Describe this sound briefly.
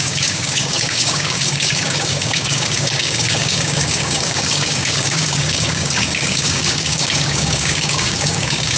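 Heavy rain falling steadily, a dense hiss with fine patter, over a low steady hum.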